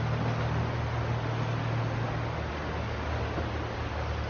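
Steady rushing of fast-flowing floodwater, with a constant low rumble under the hiss.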